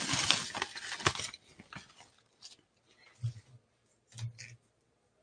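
Small clicks and scrapes of a capacitor being pulled out of a solderless breadboard and handled, with a soft hiss in the first second and a half, then a few faint low thuds.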